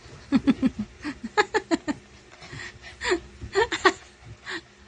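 A person laughing in a quick run of short bursts, then a few more laughs near the end.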